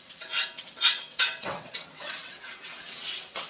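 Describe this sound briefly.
Beaten egg, tomato and onion omelette mixture frying in a little oil in a frying pan, with a utensil scraping and clinking against the pan.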